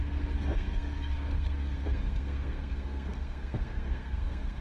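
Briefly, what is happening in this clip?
A small skiff's motor running steadily at speed.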